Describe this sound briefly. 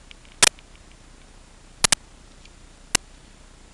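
Five sharp clicks at uneven intervals, some of them doubled, over a faint steady hiss.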